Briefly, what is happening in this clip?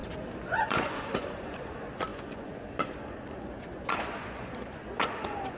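Badminton rally.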